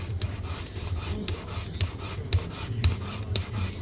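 Foam sponge brayer rolling back and forth over card and paper: faint, repeated rubbing strokes with a few sharp clicks.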